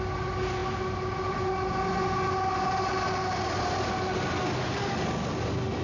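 Norfolk Southern diesel freight locomotive passing close by, sounding its horn in one long multi-note chord over the rumble of the engine and wheels. The horn fades near the end as the container cars roll past.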